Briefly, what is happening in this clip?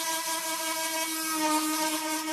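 Short, uneven scraping strokes against cast iron.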